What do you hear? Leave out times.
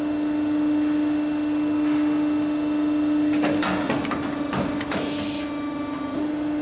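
Ormac shoe lasting machine running.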